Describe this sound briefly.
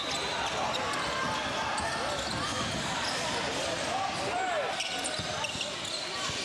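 Live game sound in a large gym: a basketball bouncing on the hardwood floor among indistinct voices of players and spectators, all echoing in the hall, with a few brief drops where clips are cut together.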